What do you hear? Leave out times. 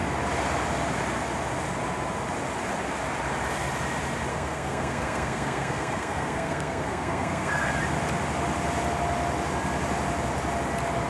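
Issaquah-class ferry M/V Sealth's diesel engines and propellers running steadily as it maneuvers into the ferry slip, a low engine drone with a thin steady whine above it and water churning in the prop wash.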